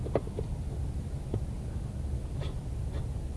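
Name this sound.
clutch master cylinder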